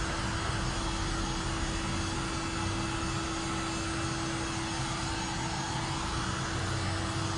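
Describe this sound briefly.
Handheld electric heat gun running steadily: a constant rush of blown air with one steady hum from its fan motor. It is the kind of tool used to heat-shrink tint film to the curve of a windshield.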